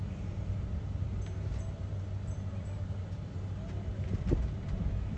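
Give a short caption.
Road and engine noise heard from inside the cabin of a moving car: a steady low rumble.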